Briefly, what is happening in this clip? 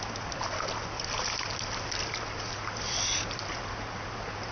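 Small water splashes and drips as a fish is handled at the surface and let go into the creek.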